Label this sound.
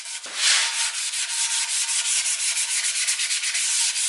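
wood rubbing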